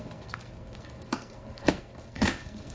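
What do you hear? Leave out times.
Duct-taped, plastic-wrapped packaging being cut with a Benchmade knife and torn open: irregular crackling, rustling and sharp clicks of tape and plastic.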